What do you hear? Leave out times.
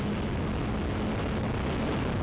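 Radio-controlled model aircraft's motor and propeller running steadily in flight, heard from on board under heavy wind rush, with a drone that shifts slightly in pitch now and then.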